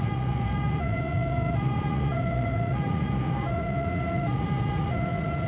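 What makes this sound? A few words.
crossing siren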